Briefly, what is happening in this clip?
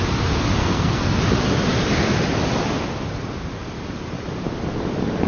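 Sea surf surging and breaking over rocks.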